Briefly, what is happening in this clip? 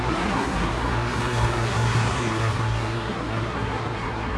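Street traffic: cars and a city bus passing, a steady rush of engines and tyres.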